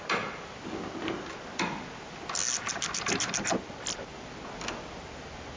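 Metal hand tool clicking and clinking on the nut and shaft at the top of a helicopter's central gearbox: a few single clicks, then a quick run of about ten clicks in just over a second.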